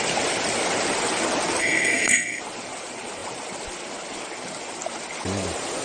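One sharp, ringing clink of a sledgehammer's steel head striking a large rock in a shallow stream about two seconds in, over the steady rush of flowing water. The blow is meant to stun fish hiding under the rock.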